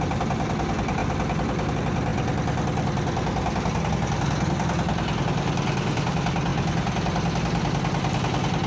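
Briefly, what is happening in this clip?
Small motorboat's engine running steadily at an even speed, a loud low drone while the boat moves across the water.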